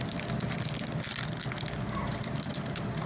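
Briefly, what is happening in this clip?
Foil wrapper of a baseball card pack crinkling and tearing open by hand.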